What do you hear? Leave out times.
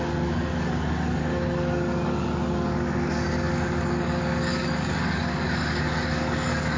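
Hydraulic static pile driver's power unit running steadily, a hum with several held tones. A hiss joins in over it late on.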